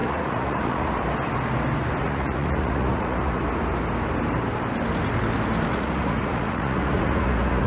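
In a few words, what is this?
traffic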